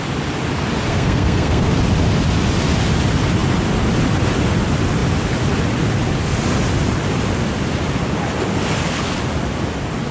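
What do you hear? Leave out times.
Ocean surf breaking and washing over rocks, a steady rushing wash.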